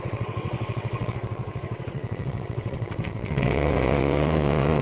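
Small motorcycle engine running steadily as the bike rides along, with a fast even pulse. It gets louder about three and a half seconds in.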